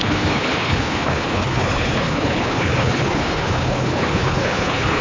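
Steady city road traffic, cars and buses running past on the street, with a low engine hum.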